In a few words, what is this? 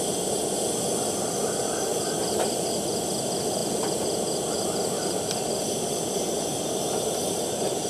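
gas stove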